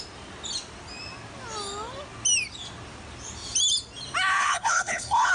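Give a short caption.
Short high chirps and a few falling whistled calls from a rainbow lorikeet perched on a hand.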